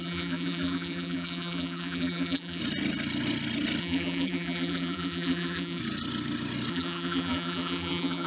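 Car engine idling steadily, running again after being jump-started from a portable booster pack on a fully discharged battery.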